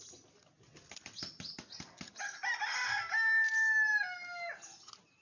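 A rooster crows once, starting about two seconds in, with a long held note that steps down in pitch at the end. Before it, scissors snip and click on a plastic bottle.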